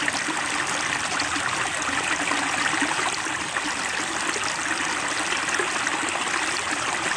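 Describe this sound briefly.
A steady, even rushing noise, like running water, with no speech or tune in it.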